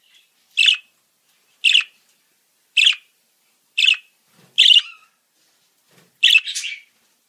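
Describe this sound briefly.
Budgerigar calling: a short burst of chatter.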